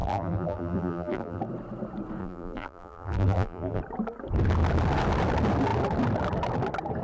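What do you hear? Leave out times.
Scuba diver breathing through a regulator underwater.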